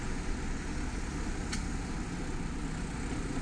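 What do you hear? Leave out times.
City street traffic heard from a moving bicycle, with a steady low wind rumble on the chest-mounted camera's microphone.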